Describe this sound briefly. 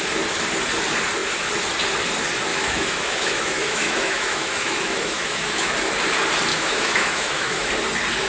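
Steady rushing hiss of a gas-fired soybean steamer. A few dull knocks come through it.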